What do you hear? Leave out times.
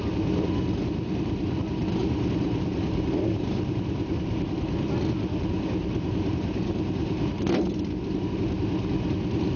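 Several motorcycle engines idling together while stopped in a line.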